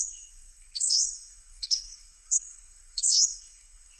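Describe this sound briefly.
Pacific-slope flycatcher calling and singing.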